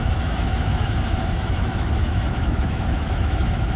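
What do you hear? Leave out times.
Inside the carriage of an MTR East Rail Line MLR (Metro-Cammell) electric multiple unit running along the line: a loud, steady rumble of wheels on track with a strong, steady traction motor whine that neither rises nor falls.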